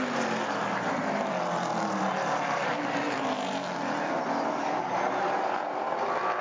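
Super stock race cars' engines running hard as they race in a pack, their pitches rising and falling as they pass through the turn and onto the straight.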